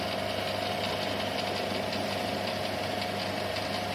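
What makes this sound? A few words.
lathe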